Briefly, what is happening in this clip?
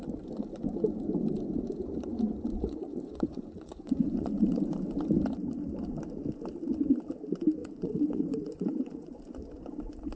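Underwater sound in shallow sea water: a muffled, rumbling wash of moving water with scattered sharp clicks throughout.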